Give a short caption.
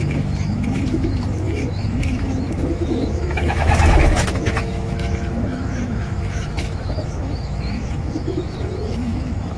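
Racing pigeons cooing over and over in short low calls, with a few bursts of wing flapping.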